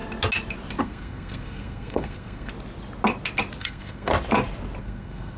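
Irregular light clinks and knocks of crockery and utensils being handled while tea is made, about ten short strikes, some in quick pairs.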